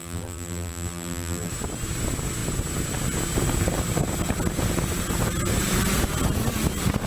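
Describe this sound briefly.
FPV multicopter's motors and propellers spinning up on the ground, getting steadily louder, with propeller wash buffeting the onboard camera's microphone and a thin steady high whine.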